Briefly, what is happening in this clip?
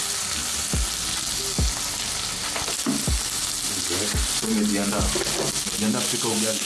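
Sliced red onions sizzling steadily as they fry in oil in a pan.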